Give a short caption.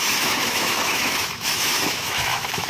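Granular fertilizer pouring out of a plastic bag into a woven plastic sack, with steady rustling and crinkling of the plastic and the hiss of the granules.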